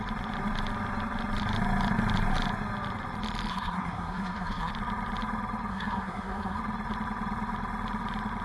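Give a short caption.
Motorcycle engines running in a slow column of motorcycles.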